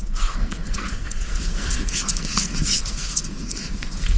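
Pomeranian making odd pig-like noises through a plush toy held in its mouth, in short irregular bursts, with its claws clicking on the tile floor.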